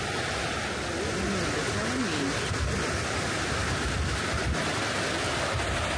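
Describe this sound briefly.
Steady rushing of a shallow river running over a stony bed.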